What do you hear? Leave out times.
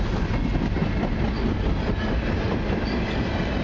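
Freight train of covered hoppers and tank cars rolling past at close range: a steady rolling noise of steel wheels on the rails.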